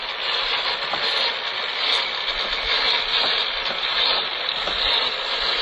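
JJRC Q65 radio-controlled Willys jeep driving on dirt and gravel: a steady, faint whirring hiss of its small electric motor and gears and its tyres on the grit, with a few faint clicks.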